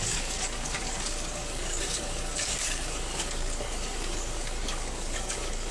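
34-year-old Kverneland mouldboard plough cutting through stony soil: earth and stones scraping and clattering against the plough bodies, with a few louder rasping scrapes, over the steady running of the tractor pulling it.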